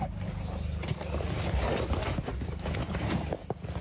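Handling noise as a vehicle's rear door is opened and someone reaches into the cargo area: rustling, with a few short knocks around a second in and again near the end. A steady low rumble runs underneath.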